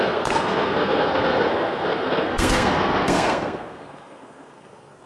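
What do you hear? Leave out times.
Airsoft guns firing in rapid bursts.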